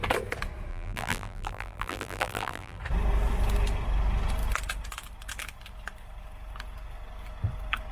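Objects cracking and snapping as a car tyre rolls over and crushes them: a quick run of sharp cracks, then a low rumble about two and a half seconds in, then a few scattered small cracks.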